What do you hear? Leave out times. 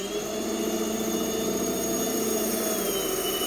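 Cordless Milwaukee drill, set to plain drill rather than hammer, boring a quarter-inch masonry bit into hard porcelain wall tile.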